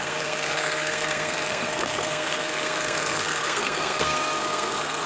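Beko RS 2121 robot vacuum cleaner running across a wooden floor with a steady motor hum and whine, and a single click about halfway through.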